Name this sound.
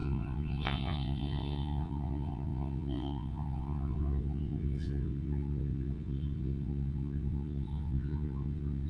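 background noise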